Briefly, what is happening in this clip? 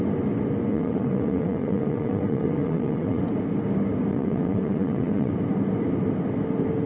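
Jet airliner cabin noise from a seat over the wing: the steady roar of the engines and rushing air, with a steady hum that fades in and out.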